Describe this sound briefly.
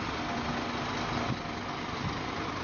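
Diesel engine of a Scania K440 coach running as the coach pulls away close by and drives off, over steady street traffic noise.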